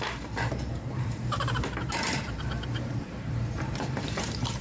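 Orange soda being poured from a glass bottle into a drinking glass, with scattered clinks and taps at the table, over a steady low hum.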